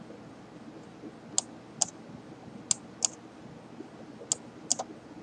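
Computer mouse clicking: three quick pairs of sharp clicks, about two seconds apart, over near silence.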